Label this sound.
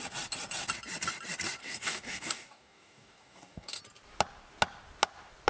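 handsaw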